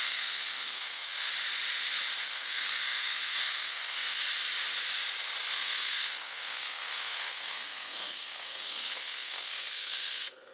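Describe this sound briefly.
Pressure-pot dry sandblaster blasting sand with compressed air through its nozzle onto rusty steel.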